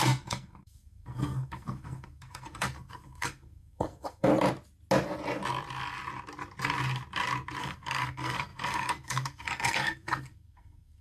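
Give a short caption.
Plastic toy packaging being handled and opened by hand.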